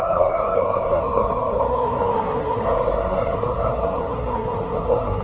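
A siren wailing: one pitched tone that slowly falls in pitch over several seconds, with a low traffic rumble underneath.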